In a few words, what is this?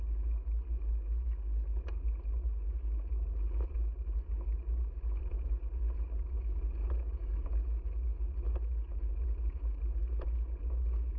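wind noise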